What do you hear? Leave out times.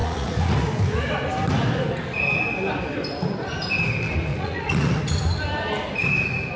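Volleyball rally in a gym: repeated sharp slaps of the ball off players' arms and hands, with shouted calls between players, echoing in the large hall.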